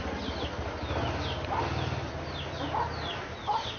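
Chickens clucking, with a string of short, high, falling chirps a few times a second and a low steady hum underneath.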